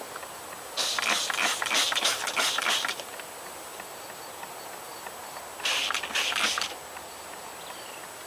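Trigger spray bottle of water misting, pumped in a quick run of squirts for about two seconds starting a second in, then a shorter run of squirts about five and a half seconds in.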